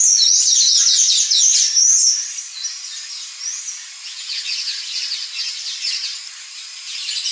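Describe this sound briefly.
Palm tanager singing.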